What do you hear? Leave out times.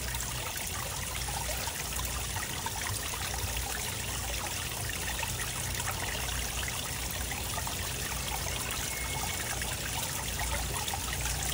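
Running water trickling steadily, over a low hum.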